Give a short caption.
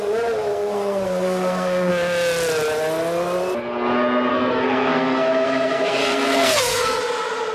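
Williams FW16 Formula One car's Renault V10 engine at high revs, its pitch rising and falling as it accelerates.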